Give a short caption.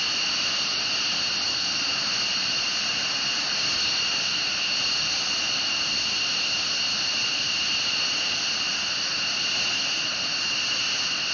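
F-15C Eagles' Pratt & Whitney F100 turbofan engines running on the ground at low power: a steady, loud roar with a high, even whine on two pitches.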